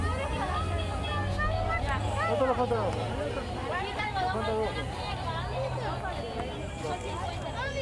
Soundscapes > Urban
Ambiente parque fotosy comida Lima Peru
At the park exit, you walk through a traffic jam. You come across several street vendors saying "3 soles for a photo," among others.
PARK, FOOD, field-recording, AMBIENTAL, soundscape, lima, PHOTOS, peru